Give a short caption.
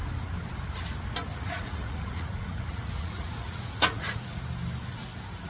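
Crab cakes sizzling on a flat-top griddle, with several sharp clicks and scrapes of a metal spatula on the griddle as they are turned.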